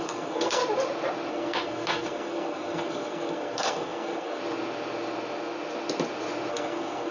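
Gloved hands pressing and squaring the edges of a sheet of puff pastry dough on a silicone baking mat: a few short taps and knocks in the first few seconds, over a steady low hum.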